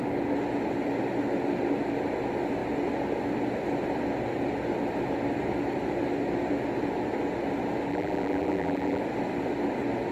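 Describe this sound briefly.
Steady droning background noise with a faint low hum in it.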